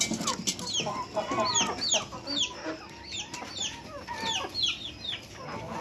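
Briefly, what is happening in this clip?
A flock of young Kadaknath and Gramapriya chickens calling: clucking and many short, high peeps that fall in pitch, overlapping one another.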